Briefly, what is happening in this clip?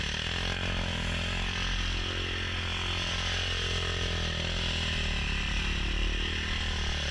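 ATV engines running.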